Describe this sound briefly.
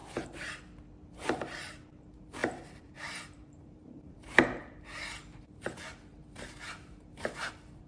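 Kitchen knife chopping eggplant flesh into cubes on a wooden cutting board.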